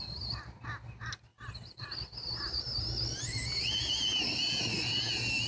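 Traxxas Rustler VXL RC truck's Velineon brushless motor on a 3S LiPo, whining under throttle: short blips in the first two seconds, then a high whine that rises in pitch about three seconds in and holds as the truck runs flat out, over a low rumble.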